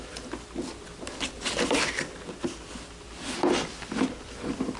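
Hard plastic tool case being handled by its handle and laid down flat: a few scattered knocks and clunks, the sharpest one about three and a half seconds in.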